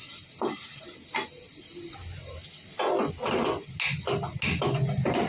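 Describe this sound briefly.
Hot oil sizzling steadily in a kadai as a tempering of mustard seeds, cumin and chana dal fries, the dal frying until it changes colour. A wooden spatula stirs and scrapes against the pan.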